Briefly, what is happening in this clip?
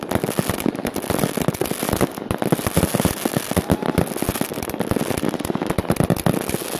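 Many consumer fireworks going off at once.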